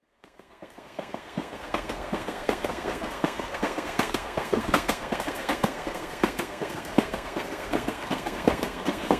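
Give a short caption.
Train running along the track, steady rumble with irregular clicks and knocks from the wheels on the rails.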